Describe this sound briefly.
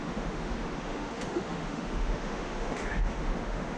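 Shallow mountain trout creek running over a rocky bed in riffles, a steady rushing hiss, with low buffeting of wind on the microphone now and then.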